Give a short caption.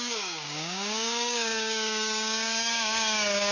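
Two-stroke chainsaw running at high revs into a dead tree's trunk at its base. The engine note dips and recovers several times.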